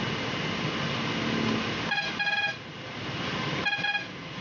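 A vehicle horn honking twice in quick double toots, the pairs about two seconds apart, a high single-pitched beep. Underneath, the steady noise of the bus's engine and tyres on the wet road, heard from inside the cabin.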